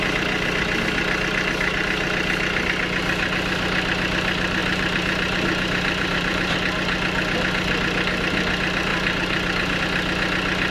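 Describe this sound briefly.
Stationary engine that powers a home-built bandsaw mill, running steadily with an even drone and a high whine.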